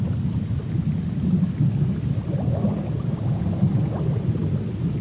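A low, steady rumble, with a faint rustling texture in the middle.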